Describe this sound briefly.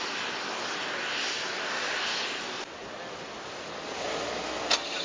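Several outdoor ambiences follow one another with sudden cuts.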